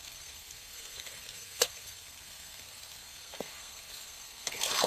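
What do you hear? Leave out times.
A long metal spatula stirring potato chunks in a spiced masala frying in an aluminium kadai. A steady sizzle runs throughout, with repeated scraping strokes against the pan.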